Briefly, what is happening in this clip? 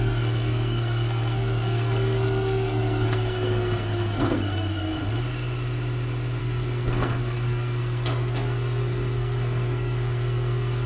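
Car crusher's hydraulic power unit running with a steady hum, with occasional cracks and creaks of the car body under the press.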